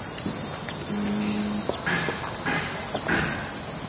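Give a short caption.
Insects buzzing in a steady, high, unbroken drone, with a few short clicks over it.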